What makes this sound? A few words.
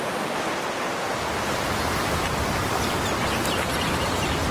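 ocean waves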